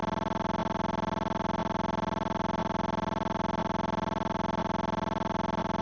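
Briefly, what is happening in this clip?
A steady, unchanging drone of several held tones, with a faint fast flutter running through it.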